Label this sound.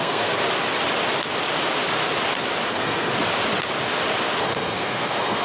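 wind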